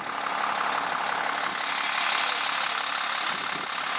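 Bucket truck engine idling steadily, a constant hiss with a faint high whine held throughout.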